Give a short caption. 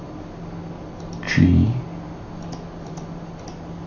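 Computer mouse clicking: a dozen or so light, separate clicks over a steady low electrical hum.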